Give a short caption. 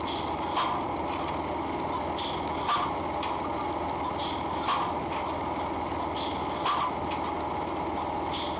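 A homemade twin-cylinder pneumatic pile-driving hammer pounding a treated wooden pole into packed sand and clay.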